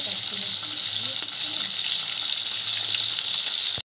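Pieces of fish frying in hot oil in a wok: a steady sizzle with fine crackling pops, cutting off abruptly at the end.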